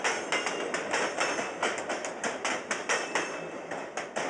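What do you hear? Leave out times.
Steady rumble and hum of a moving VIA Rail passenger train heard from inside the coach.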